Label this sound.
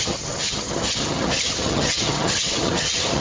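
pouring screws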